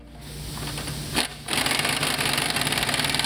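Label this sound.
impact wrench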